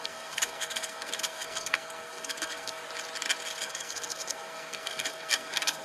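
A 3 mm #11 carving gouge cutting fine hairlines into wood, a run of short, irregular crisp scraping cuts. A faint steady hum runs underneath.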